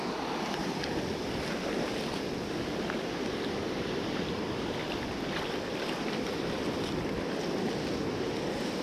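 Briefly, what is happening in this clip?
Ocean surf washing up the beach, with wind buffeting the microphone in a steady low rumble.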